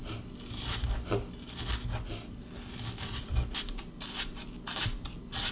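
Chef's knife mincing on a cutting board: quick, irregular chops, several a second, with the blade rocking and scraping across the board.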